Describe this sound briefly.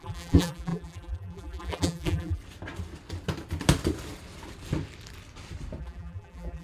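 Plastic shrink-wrap being torn and pulled off a cardboard box, crinkling, with several sharp crackles as the film rips and the box is handled.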